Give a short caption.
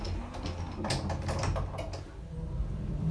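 Elevator doors closing.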